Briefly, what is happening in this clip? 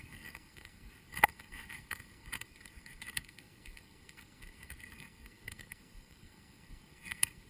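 Rustling and scattered sharp clicks and knocks close to the microphone.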